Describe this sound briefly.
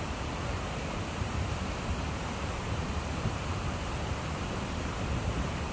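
Steady, loud rushing noise of a secondary steam eruption, steam blasting out where rainwater has reached buried hot pyroclastic-flow deposits.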